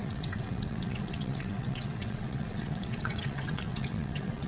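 Oil sizzling with scattered crackles and pops in a frying pan as sticky-rice rolls (chả nếp) shallow-fry, over a steady low hum.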